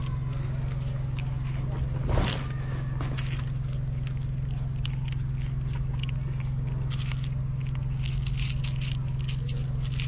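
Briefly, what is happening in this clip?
Kittens crunching dry cat kibble close by, many small crackling clicks, over a steady low hum.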